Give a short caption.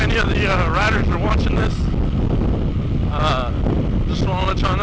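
Loud wind buffeting on a helmet-mounted microphone while riding a Yamaha WR450F dual-sport bike at road speed, with the engine running under the roar.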